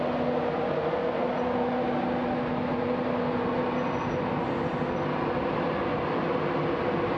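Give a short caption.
Class 91 electric locomotive humming steadily, a hum of several steady tones over a rumble.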